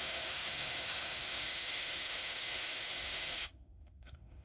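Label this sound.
cordless ratchet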